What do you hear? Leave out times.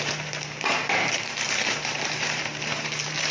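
Plastic courier mailer bag crinkling as it is cut with scissors and pulled open by hand.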